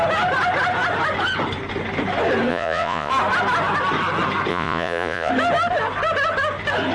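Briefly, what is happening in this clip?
A woman and a man laughing in long, continuous bouts.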